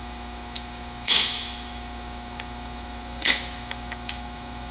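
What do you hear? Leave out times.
Hand snips cutting through the plastic ear tab of a MAP sensor housing: sharp snaps as the blades bite through.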